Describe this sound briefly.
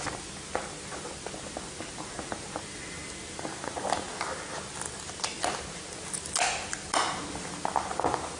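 A cardboard watch box being handled while its seal sticker is scratched and cut through with a small pointed tool: irregular light clicks, taps and scrapes, with a few sharper clicks.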